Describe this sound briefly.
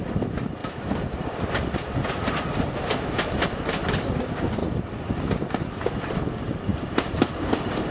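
Steam-hauled train's carriages running along the track, a steady rumble with the clickety-clack of wheels over rail joints, heard from an open carriage window.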